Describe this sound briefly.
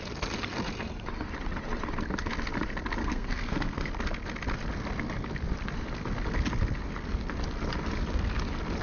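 Mountain bike riding down a rough, wet trail.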